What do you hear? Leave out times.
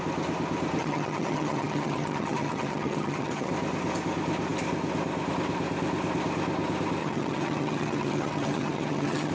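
Engine of a sawmill running steadily with a fast, even beat.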